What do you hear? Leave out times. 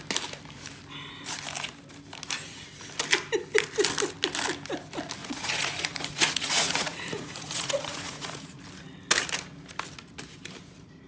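Gift wrapping paper crinkling and tearing as a present is unwrapped by hand.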